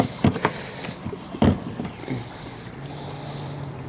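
A few sharp knocks and clicks from fishing gear being handled aboard a small boat, the loudest about one and a half seconds in, with a faint steady low hum in the second half.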